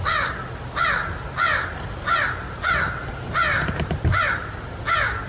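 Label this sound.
animal call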